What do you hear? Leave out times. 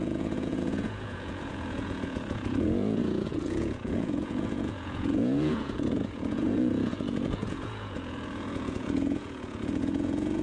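Dirt bike engine being ridden.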